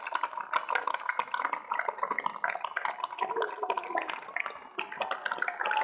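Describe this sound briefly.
Large crowd applauding, long and unbroken.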